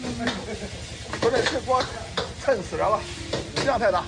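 Rice noodles sizzling in a wok as they are stir-fried, with a metal spatula scraping and knocking against the wok now and then.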